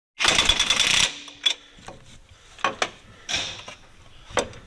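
Ratchet wrench clicking rapidly for just under a second, then a few separate knocks of metal parts being handled.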